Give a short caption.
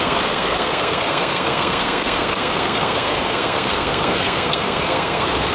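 Steady rain falling, an even hiss with scattered faint drop ticks.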